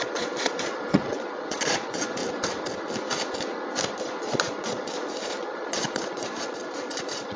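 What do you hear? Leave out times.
Stick (arc) welding: the electrode arc crackles and sizzles steadily.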